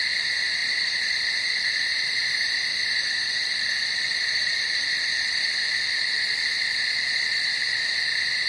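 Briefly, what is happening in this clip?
Night ambience: a dense chorus of calling animals, a steady high-pitched drone that never breaks.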